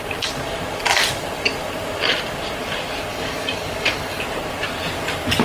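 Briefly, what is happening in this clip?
Chewing and crunching raw vegetables: scattered small clicks and wet mouth sounds.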